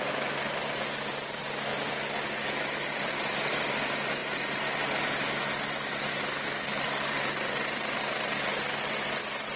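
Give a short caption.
Airbus H145 helicopter running on the ground, its twin turbine engines and turning main rotor making a steady, unchanging sound with a high-pitched turbine whine over it.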